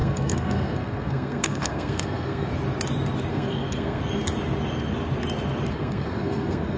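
Light metallic clicks and scrapes, a dozen or so irregular ticks with the sharpest about one and a half seconds in, as an adjustable case-back wrench is seated and turned on the back of a stainless steel watch held in a case holder.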